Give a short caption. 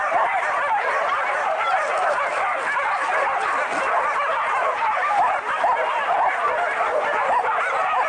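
A pack of hunting dogs barking and yelping together in a dense, unbroken chorus.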